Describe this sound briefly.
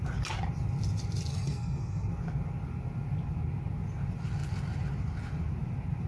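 Plastic gold pan being swirled and tipped in a tub of water to wash paydirt down to its final concentrate: soft water movement with scattered sharp clicks and knocks of the pan.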